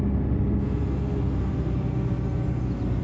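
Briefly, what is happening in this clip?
JCB 526-56 telehandler's diesel engine running steadily under load while its hydraulic boom is raised and extended.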